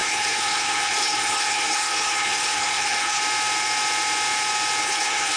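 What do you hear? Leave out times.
Old film projector running steadily: a continuous mechanical whir with two steady humming tones over a hiss.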